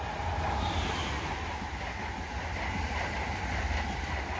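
An Amtrak Acela Express high-speed electric trainset passing close by at speed: a steady rumble of wheels on rail and a rush of air, with a faint high whine over it.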